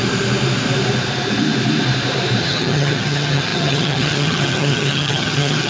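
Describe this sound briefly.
Prusa i3 3D printer running mid-print: a steady whir from its fans, with its cooling fan at full speed.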